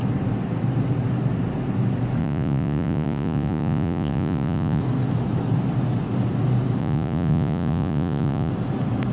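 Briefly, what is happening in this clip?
New York City subway train running steadily through a tunnel: a constant loud rumble of wheels and running gear on the rails, with a few faint high squeaks.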